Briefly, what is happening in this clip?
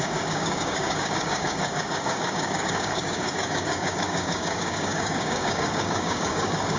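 Two-stroke EMD 710 diesel engine of a WDG-4 (EMD GT46MAC) locomotive running steadily, with a fast, even engine pulse.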